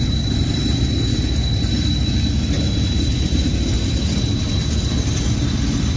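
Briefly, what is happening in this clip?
Freight train cars rolling past: a steady low rumble of steel wheels on the rails and joints, with a thin steady high-pitched tone running over it.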